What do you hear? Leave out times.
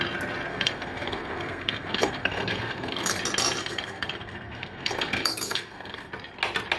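Glass marbles rolling down carved wooden zigzag marble-run boards: a steady wooden rolling rumble, with frequent sharp clicks as the marbles hit the bends of the track and each other.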